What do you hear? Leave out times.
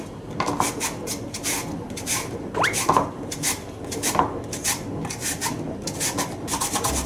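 Daikon radish being shredded on a handheld julienne slicer (tsuma-kiri) over a bowl.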